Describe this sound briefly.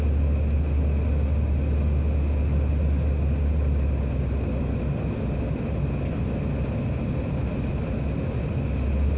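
Steady airliner cabin noise in flight: a deep drone with a fainter steady higher hum.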